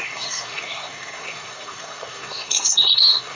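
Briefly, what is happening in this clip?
European robin singing.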